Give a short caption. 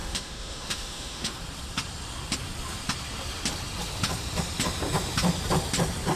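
Ex-GWR 2800-class 2-8-0 two-cylinder steam locomotive working a train toward and past, with steam hiss and a steady run of sharp beats growing steadily louder as it draws near.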